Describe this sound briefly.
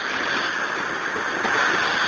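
Steady rush of wind and road noise on the microphone while moving along a road in traffic.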